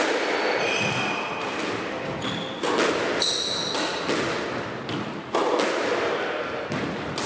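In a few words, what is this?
squash ball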